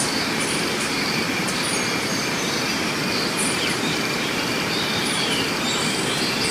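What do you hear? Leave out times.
Steady chorus of insects, a continuous high buzz on two pitches.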